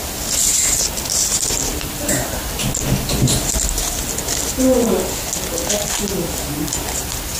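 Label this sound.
plastic toy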